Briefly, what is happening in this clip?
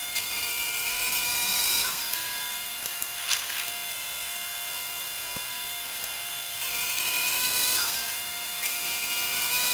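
Norwood LumberPro HD36 portable bandsaw mill running with a steady buzzing hum, its pitch stepping up and down.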